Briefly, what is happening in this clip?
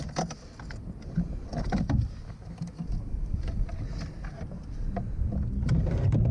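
Hand-fitting noises from a replacement heater blower motor being worked up into its plastic housing under a Jeep TJ's dashboard: irregular knocks, clicks and scraping of plastic parts, with rustling. The new motor is not running.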